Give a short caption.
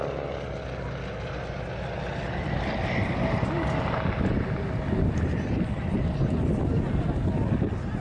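Three vintage radial-engined propeller aircraft, a Beech Staggerwing, a Spartan Executive and a Travel Air Mystery Ship, flying past together with their engines droning steadily.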